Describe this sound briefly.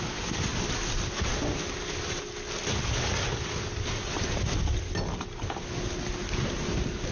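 Plastic garbage bags rustling and crinkling as they are shifted around in a dumpster, with irregular knocks and clinks of the things inside them. A faint steady hum runs underneath.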